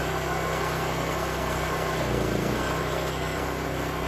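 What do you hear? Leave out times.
Gas engine of a hydraulic log splitter running steadily while a large round is being split.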